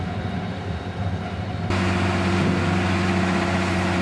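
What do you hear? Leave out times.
Tyre shredder and its loading machinery running.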